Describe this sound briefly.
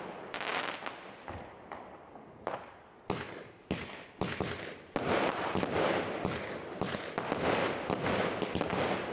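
Multi-shot fireworks cakes firing in rapid succession.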